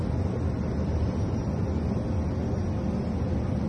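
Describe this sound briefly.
Steady airflow and engine noise inside a jet airliner's cockpit on approach.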